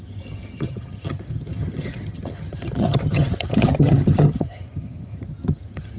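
Handling noise from a hand-held phone being carried: scattered knocks and rustling, with a louder stretch of rubbing and thumps around three to four and a half seconds in.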